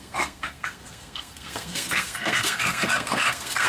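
American Bully dogs panting, quick breathy huffs several times a second that start about halfway through and grow louder as the dogs meet face to face.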